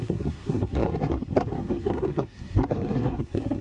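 Wind buffeting the microphone in uneven gusts, a rumbling rush with irregular rises and dips.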